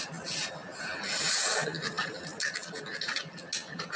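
Close-up eating sounds: a long slurp of water spinach strands that swells about one and a half seconds in, then wet chewing with a few sharp mouth smacks or clicks.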